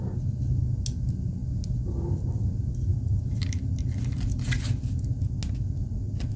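Scattered light clicks and handling noises as an aluminium crimp bead is fitted onto thin stainless steel cable and set in the jaws of crimping pliers.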